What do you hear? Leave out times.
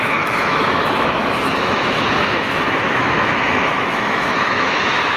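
Rolls-Royce BR710 jet engines of a Bombardier Global 5000 running at taxi power: a steady loud jet rush with a whine.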